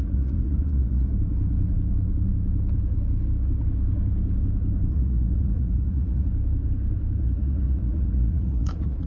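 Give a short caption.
A party fishing boat's engine running steadily, a low rumble.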